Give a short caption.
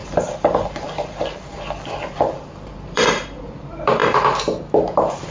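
Wooden spoon stirring thick cake batter in a stainless steel bowl, knocking and scraping against the metal sides in a run of uneven clicks.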